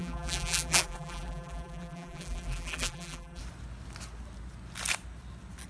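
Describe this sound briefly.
Green husks being torn and stripped by hand from ears of fresh white corn: several sharp, crackly tearing sounds.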